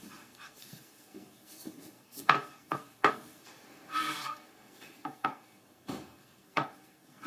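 Handling clatter of a metal dental articulator and stone dental casts: a string of sharp clicks and knocks, with a few short scrapes and squeaks as the articulator is turned over and set down on the stand.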